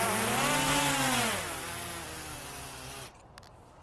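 DJI Mavic 2 Pro quadcopter's propellers whining as it is hand-caught and landed: the pitch rises, then slides down as the motors slow, and the whine cuts off suddenly a little over three seconds in as the motors stop.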